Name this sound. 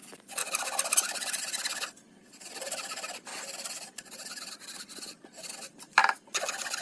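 handsaw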